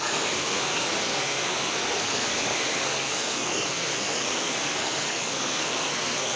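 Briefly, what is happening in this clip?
Muddy floodwater rushing down a street in a fast torrent: a loud, steady roar of water.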